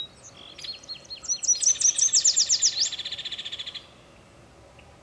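Songbird singing: a few short whistled notes, then a fast run of clear down-slurred notes over a buzzy trill, stopping about three and a half seconds in.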